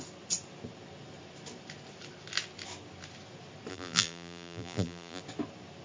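Small metal parts and hand tools clicking and tapping while a scale RC crawler chassis is screwed together: about half a dozen short, sharp clicks at uneven gaps, the loudest about three and a half seconds in.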